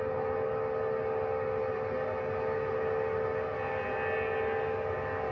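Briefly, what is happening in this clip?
Approaching freight or passenger locomotive's air horn sounding the grade-crossing signal.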